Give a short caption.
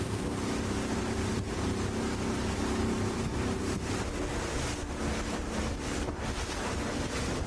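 Outboard motor running steadily at cruising speed as a small aluminium boat travels over the sea, with water rushing and splashing off the hull and wind buffeting the microphone.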